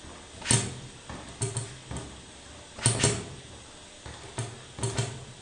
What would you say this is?
Sound effects > Other mechanisms, engines, machines
The random rattly clunking of an escape valve opening and closing, in an echoey chamber beneath a Victorian steam-driven beam engine. Occasional hissing jets of steam are also audible. Recorded with a hand-held Zoom H5, using its standard X/Y microphone capsule.